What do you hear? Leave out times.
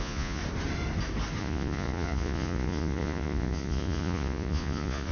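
Goods train of tank wagons rolling past close by: steady rumble of steel wheels on rail with rapid clickety-clack over the rail joints and brief high squeals from the wheels now and then.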